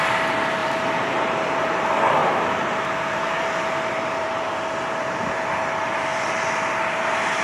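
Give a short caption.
Jet airliner engines running.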